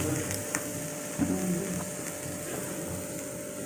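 A faint steady hum.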